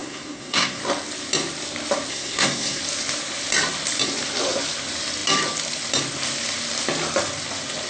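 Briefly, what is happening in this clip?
Sliced onions sizzling in oil in a metal kadhai while a metal ladle stirs them, scraping and clinking against the pan.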